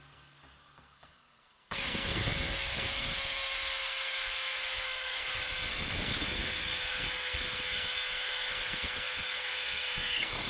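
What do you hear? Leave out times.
Electric drill boring holes through the rusty steel wall of an oil drum. It runs steadily in two stretches.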